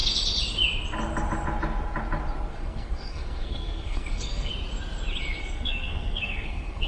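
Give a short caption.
Many small songbirds chirping and twittering together, short high calls overlapping continuously.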